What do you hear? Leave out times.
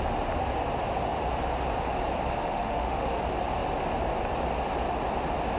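Waterfall inside a limestone cave, pouring into a rock pool: a loud, steady rush of falling water that does not change.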